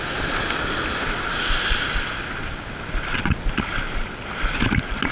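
Small sea waves washing on a sandy shore with wind on the microphone, then a few sharp splashes of water near the end.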